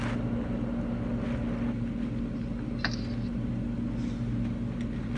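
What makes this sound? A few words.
hum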